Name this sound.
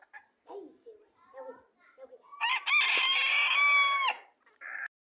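rooster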